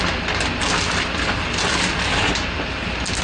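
Clear plastic zip-top bag crinkling and rustling in irregular bursts as a football is worked out of it by hand.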